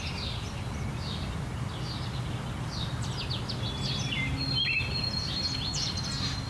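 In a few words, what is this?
bird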